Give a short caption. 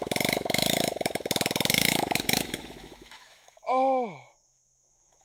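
Coolster 110 pit bike's single-cylinder engine sputtering and bogging unevenly in the mud.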